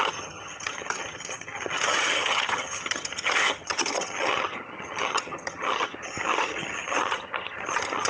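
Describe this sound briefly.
Crunchy refrozen ice blocks coated in milk powder being bitten and chewed close to a clip-on microphone: a dense run of crisp crunches and crackles.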